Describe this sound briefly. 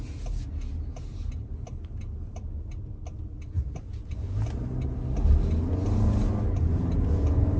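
Cabin road noise of a Toyota Grand Highlander on the move.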